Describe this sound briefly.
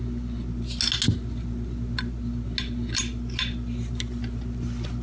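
Small metal wrench clicking and clinking against the brass elbow fitting of a dishwasher water inlet valve as it is worked to unscrew the fitting, which is on too tight to turn. The clicks are scattered.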